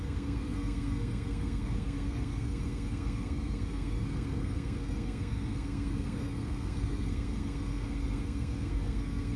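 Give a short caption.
Boeing 737-900ER cabin noise on final approach: a steady rush of airflow and CFM56-7B engine noise heard from inside the cabin, with a constant low hum.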